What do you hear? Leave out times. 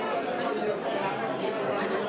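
Many people talking at once: the steady chatter of a seated crowd of guests, with no single voice standing out.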